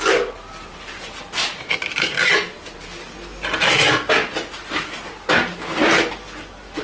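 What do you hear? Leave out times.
Steel mason's trowel scraping and spreading mortar across red bricks in a series of short, irregular strokes.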